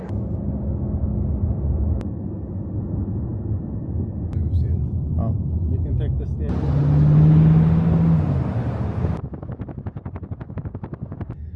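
Low rumble of a car ride through traffic, cut together from several short pieces that change abruptly. It swells to its loudest about two thirds through, with a steady low drone, and ends with a fast, even ticking for the last couple of seconds.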